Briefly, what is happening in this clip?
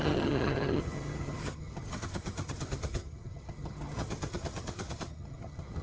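Russian attack helicopters in flight: steady turbine and rotor noise, broken by repeated bursts of rapid automatic cannon fire.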